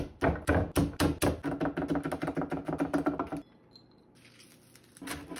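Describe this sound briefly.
Kitchen prep sounds in quick succession: knife strikes and garlic cloves smashed under the flat of a knife blade on a wooden cutting board.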